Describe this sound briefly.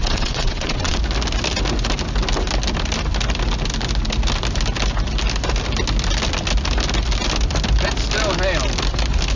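Heavy rain beating on a moving car's windshield and roof, a dense steady patter over the low rumble of the car on the wet road.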